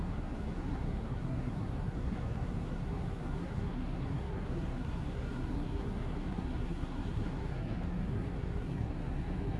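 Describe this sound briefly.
Steady jet aircraft noise on the airport apron from the parked Air Force One, a Boeing 747-based VC-25A: an even rumble with a thin, constant high whine over it.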